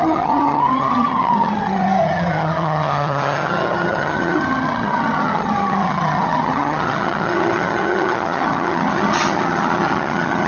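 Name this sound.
fire truck siren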